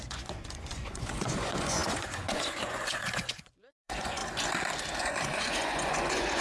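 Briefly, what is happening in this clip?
Skateboard wheels rolling over concrete with a steady grinding rumble, broken by several sharp clacks of the board striking the ground and ledge.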